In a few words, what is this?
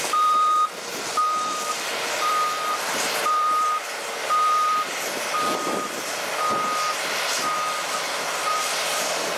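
reversing alarm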